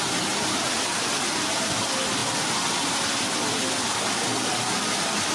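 Steady rush of flowing water, with faint voices of people in the background.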